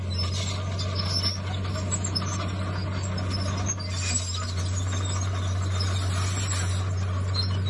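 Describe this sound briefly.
Heavy diesel earthmoving machinery working: a deep, steady engine drone over mechanical clatter.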